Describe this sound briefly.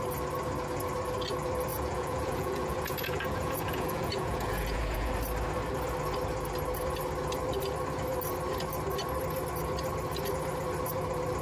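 Scattered metallic clinks of a wheel brace and extension bar on a truck wheel's nuts and hub, over a steady machine hum.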